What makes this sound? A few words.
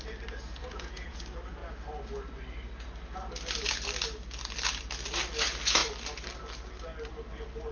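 pack wrapper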